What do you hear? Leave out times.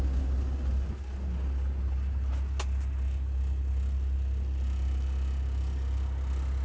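Amphibious duck boat running along with its engine and a rattling, rumbling ride noise.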